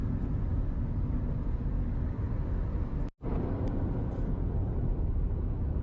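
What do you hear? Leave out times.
Steady low road rumble of a taxi at highway speed, heard from inside the cabin: tyre and engine noise.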